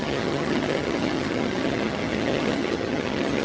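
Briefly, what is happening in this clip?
Freight train cars rolling past without a break, a steady rumble of wheels on rail with clickety-clack. First multilevel autorack cars.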